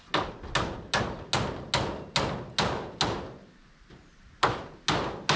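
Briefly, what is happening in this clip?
Hammer blows on metal roof cladding sheets as they are nailed down.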